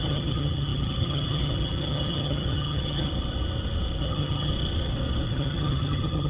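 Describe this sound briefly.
Dirt bike engine running steadily while riding along a gravel road, with a heavy low rumble underneath.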